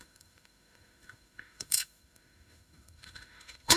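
Handling noise of small objects on a hard tabletop: a few faint scattered clicks and taps, with a sharper tap about two seconds in and another just before the end.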